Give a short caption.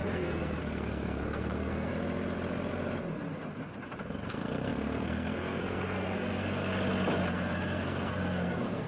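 Engine of a small WS200R backhoe loader running under work, its speed rising and falling several times as the machine digs and pushes soil.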